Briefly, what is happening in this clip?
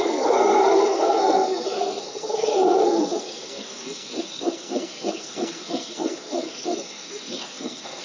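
Wild bird calls over a steady high insect buzz: loud calling.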